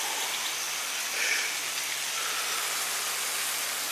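Steady outdoor background hiss with a faint steady hum underneath; no distinct event stands out.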